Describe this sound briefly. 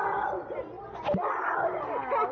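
Several children shouting and calling out together in an excited jumble of voices.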